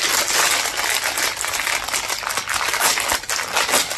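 Thin clear plastic packaging bag crinkling as it is handled and pulled open, with two louder crackles about three and four seconds in.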